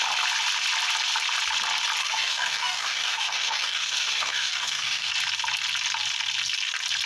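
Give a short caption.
Chicken pieces deep-frying in hot oil in a wok: a loud, steady sizzle with fine crackling throughout.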